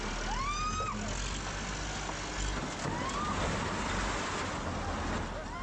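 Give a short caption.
A tractor engine running steadily under load, its front loader working at a house.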